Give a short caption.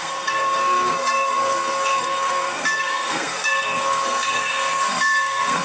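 Steam locomotive No. 475, a 4-8-0, standing with its train: steady steam hiss with a high ringing tone and regular clicks.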